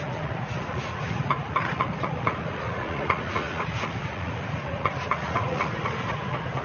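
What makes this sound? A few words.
cleaver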